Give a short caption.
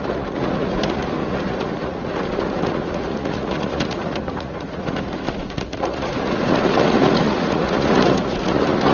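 Steady rain falling on a car windshield, heard from inside the car.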